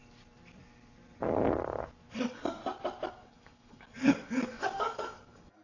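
A puppy's fart: one loud, half-second blast about one and a half seconds in, followed by several bursts of laughter.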